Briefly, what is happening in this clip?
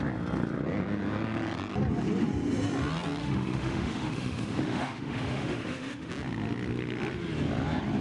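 Motocross dirt bike engines revving and running, several at once, their pitch rising and falling again and again as the throttles are opened and closed.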